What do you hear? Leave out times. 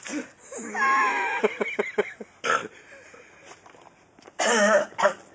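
A young man coughing and hacking hard after taking a spoonful of dry cinnamon, the powder irritating his throat.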